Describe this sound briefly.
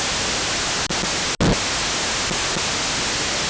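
Loud, steady hiss of static on a small camera drone's onboard recording, broken by a few sudden dropouts and three brief thumps.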